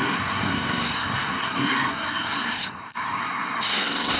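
Bench grinder running with a polishing wheel spinning on it: a steady motor hum under an even rubbing hiss. The hiss breaks off about three seconds in, and a louder, harsher rub follows near the end.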